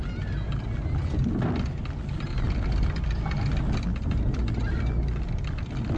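Scooter rolling along a wooden dock: a steady low rumble of the wheels over the planks, with small clicks at the board joints and wind on the microphone. A sharp knock comes near the end.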